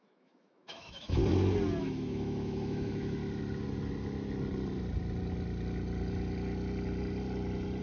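Porsche 718 Cayman GT4 RS's 4.0-litre flat-six starting: a brief crank about half a second in, then the engine catches with a loud flare and settles into a steady high idle. There is a short rise in the engine note near the end.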